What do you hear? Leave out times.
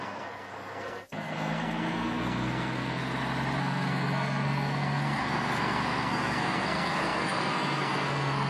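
Heavy truck engine sound running steadily.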